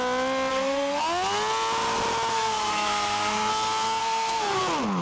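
Suzuki GSX-R's inline four-cylinder engine held at high revs in a stationary burnout, its rear tyre spinning against the asphalt with a hiss underneath. The revs climb about a second in, hold high and steady, then fall steeply near the end as the throttle comes off.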